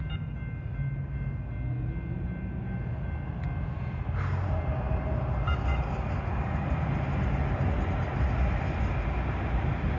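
Valley Metro light rail train running through a street-level crossing. The rolling noise of wheels on rail swells about four and a half seconds in, as the train reaches the crossing, and holds steady while it passes. Before that, a faint whine rises and falls.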